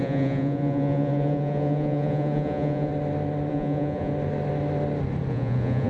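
Motorcycle engine heard from on the bike, running at a steady cruise with its note easing slightly lower, then dipping about five seconds in before settling again, with wind rumble on the microphone.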